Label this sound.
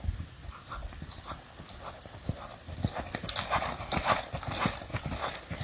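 horse hooves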